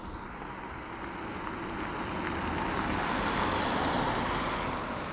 Sound effects > Vehicles
tampere car11
automobile, car, vehicle